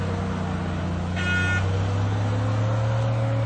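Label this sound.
truck engine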